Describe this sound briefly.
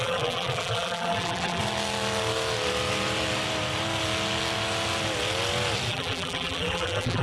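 Demolition derby cars' engines revving hard, their pitch rising and falling, with the sound changing abruptly a few times.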